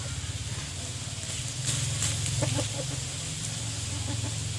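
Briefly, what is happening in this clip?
Chickens foraging in dry leaf litter.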